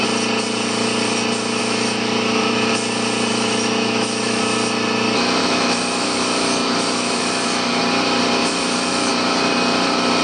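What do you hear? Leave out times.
Gravity-feed paint spray gun hissing in short spells, switched on and off many times as coats are laid on. Under it, a steady machine hum, likely the air compressor feeding the gun, shifts pitch a few times.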